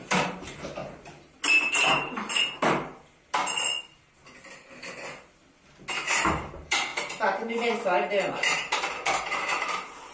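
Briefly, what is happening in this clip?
Glass tea glasses and dishes clinking and knocking as they are taken from a kitchen cabinet and set down on the counter: a run of sharp knocks.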